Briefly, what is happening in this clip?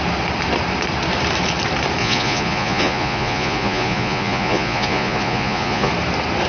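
Scissors snipping and scraping through packing tape on a cardboard box, with crackling tape and scattered short clicks.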